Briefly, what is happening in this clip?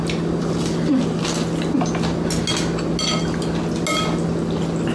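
Spoons and chopsticks clinking against ceramic soup bowls in scattered light clicks, a few ringing briefly, along with soft eating noises. A steady low hum lies underneath.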